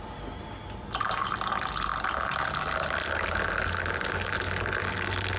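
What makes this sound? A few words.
pouring water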